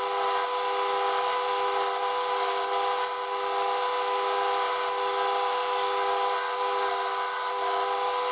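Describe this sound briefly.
Benchtop belt sander running steadily while a wooden axe handle is pressed against its abrasive belt and shaped: a steady motor hum with a slight regular pulse under the even hiss of the belt sanding the wood.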